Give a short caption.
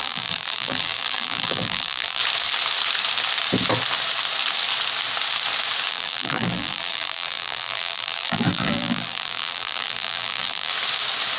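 Soft tofu and zucchini pancake batter sizzling in hot oil in a frying pan.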